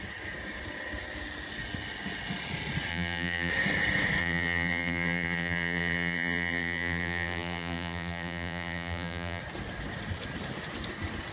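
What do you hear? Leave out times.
H0-scale model train, a model NSB Di 3 diesel locomotive hauling coaches, running on the layout.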